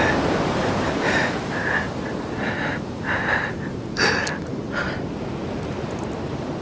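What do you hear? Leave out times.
Close-up wet mouth sounds of a man licking and chewing sandy grit off his own skin.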